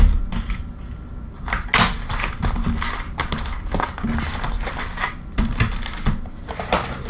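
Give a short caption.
Cardboard trading-card hobby boxes being handled and opened: plastic wrapping crinkling and tearing, with irregular light knocks and clicks.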